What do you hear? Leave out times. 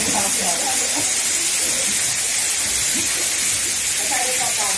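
Steady rushing hiss of a waterfall's falling water, with faint voices now and then.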